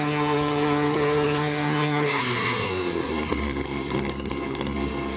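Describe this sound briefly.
Echo (Kioritz) 235 brush cutter's small 23cc two-stroke engine running as a test: it idles, is revved to high speed and held there, drops briefly and is revved again.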